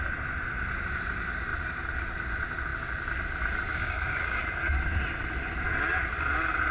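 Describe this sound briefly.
Snowmobile engines idling steadily in a race staging line, including the rider's Polaris sled, with wind rumbling on the helmet-mounted microphone.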